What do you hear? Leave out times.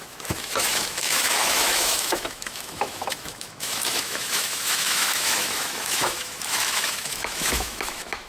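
Dry thatching reed rustling and swishing as bundles are handled.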